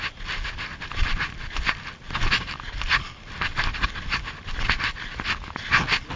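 Snowshoe steps crunching in snow at a steady walking pace, about two a second.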